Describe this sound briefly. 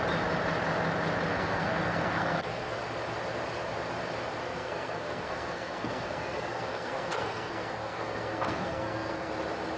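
A truck engine running steadily at raised speed, powering a truck-mounted loader crane as it lifts a section of a fairground ride.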